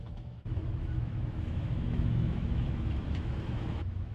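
Steady wind noise buffeting the microphone outdoors, a loud rumbling hiss mixed with street traffic, starting abruptly less than a second in.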